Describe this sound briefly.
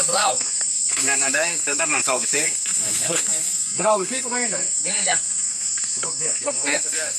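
A steady, high-pitched chorus of night insects runs underneath throughout. People's voices talk indistinctly over it, on and off, and the voices are the loudest sound.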